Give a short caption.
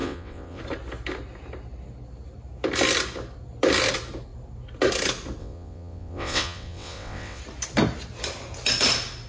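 Bolts being run in by hand to refit the Range Rover's underbody plate.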